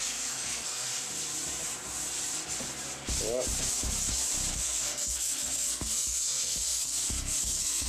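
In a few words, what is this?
scrubbing pad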